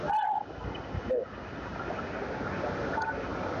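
General hubbub of a busy market: a steady wash of background noise with brief snatches of distant voices.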